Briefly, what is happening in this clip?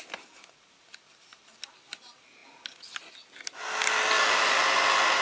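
Light plastic clicks and handling.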